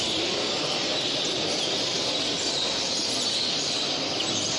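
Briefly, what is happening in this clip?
Many caged show birds, European greenfinches among them, chirping and singing at once in a dense, continuous chatter over a steady background haze.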